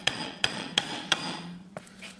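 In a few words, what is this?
hammer and drill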